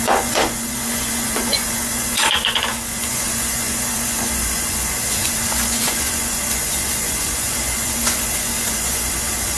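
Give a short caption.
Small metal parts of a rotary hammer's mechanism clicking and knocking against each other and the steel bench top.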